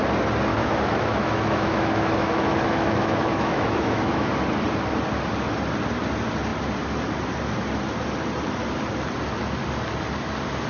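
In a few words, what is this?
road roller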